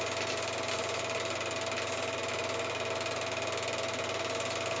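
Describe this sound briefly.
Film projector running steadily.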